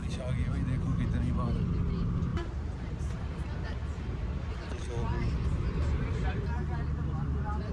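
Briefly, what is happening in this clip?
Tourist bus engine and road rumble heard from inside the cabin, a steady low drone, with passengers' voices in the background.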